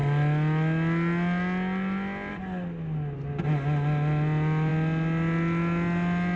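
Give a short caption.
1989 Mazda Miata's 1.6-litre four-cylinder engine pulling up through the gears with no clutch in use. The revs climb.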